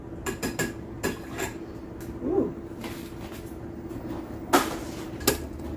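Eggs being tapped and cracked against the rim of a glass dish, with a fork clinking on the glass: a string of sharp knocks and clicks, the loudest about four and a half seconds in, over a faint steady hum.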